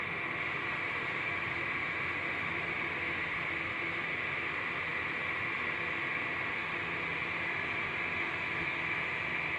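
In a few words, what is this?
budgerigar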